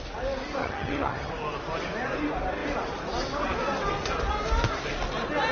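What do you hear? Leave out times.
Boxing arena crowd: a continuous mass of overlapping voices and shouts. Several sharp smacks of gloved punches land at scattered moments.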